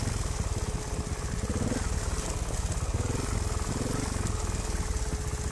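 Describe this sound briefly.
Trials motorcycle engine ridden slowly over rough ground.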